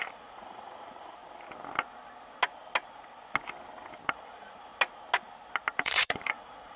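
Irregular sharp clicks and taps, about a dozen, with a louder cluster of knocks and rustling a little after five and a half seconds in, over a faint background hiss: handling noise on a handheld camera as it is zoomed and steadied.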